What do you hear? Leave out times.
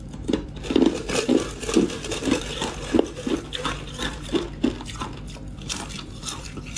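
Thin shell of clear ice being cracked and snapped off with the fingers, and pieces of hard ice crunched between the teeth.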